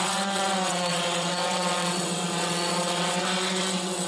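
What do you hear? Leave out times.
DJI Phantom FC40 quadcopter flying, its motors and propellers giving a steady hum whose pitch wavers up and down as the rotors change speed.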